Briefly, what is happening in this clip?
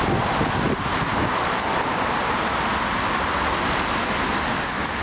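Freight train of open wagons rolling past behind a ChME3 diesel shunting locomotive, a steady rushing drone of wheels and engine.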